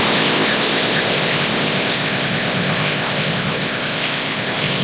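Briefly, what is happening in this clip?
Pressure washer running steadily: a low engine hum under a broad hiss of spraying water.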